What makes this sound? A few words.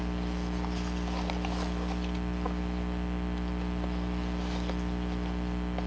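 paper rustling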